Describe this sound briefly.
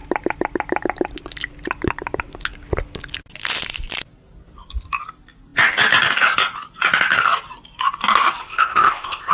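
Close-miked ASMR mouth sounds: several loud crunching bites and wet chewing.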